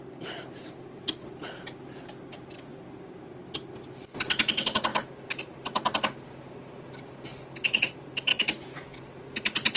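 Hammer tapping a punch to bend up the tabs of the tab washers against the flywheel bolts: several runs of quick, light taps, starting about halfway through.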